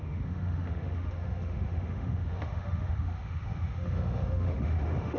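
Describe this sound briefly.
Bobcat compact track loader's diesel engine running steadily.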